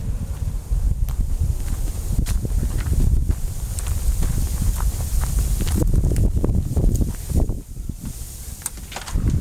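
Wind noise on the microphone, with footsteps on a concrete walk and a few sharp knocks.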